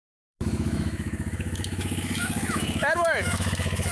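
Quad (ATV) engine idling steadily, starting abruptly about half a second in. A person's voice comes in briefly just after three seconds.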